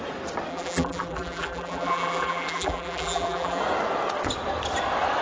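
A table tennis rally: the celluloid ball clicks sharply and irregularly off rubber bats and the table as loops are met with chopped defensive returns, over steady hall noise.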